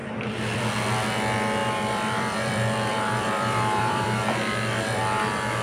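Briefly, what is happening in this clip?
Corded electric pet clippers running steadily as they trim a Pomeranian's coat.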